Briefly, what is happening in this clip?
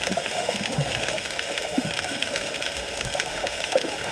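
Underwater sound of the sea around a snorkeller's camera: a muffled water rush with gurgling bubbles and many small scattered clicks and crackles.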